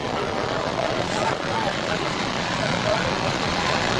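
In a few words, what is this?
truck engine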